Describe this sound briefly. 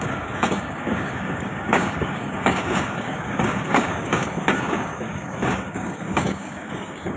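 Pakistan Railways Shalimar Express passenger coaches rolling past close by, their wheels clattering over the rail joints in a steady stream of clicks and knocks.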